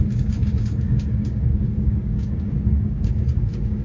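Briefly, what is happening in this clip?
Passenger train running steadily at speed: a continuous low rumble of wheels on rail, with scattered faint clicks and a faint steady hum.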